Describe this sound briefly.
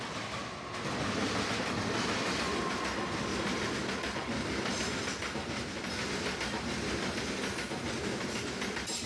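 Freight train passing close on the nearest track.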